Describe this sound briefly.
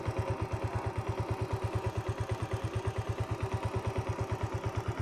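Jialing 125 cc single-cylinder air-cooled engine of a Star X125III motorcycle idling steadily with even firing pulses while being soaked with water.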